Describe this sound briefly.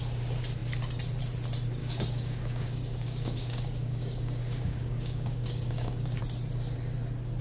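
Small puppies' claws pattering and ticking on a laminate floor as they play, over a steady low hum.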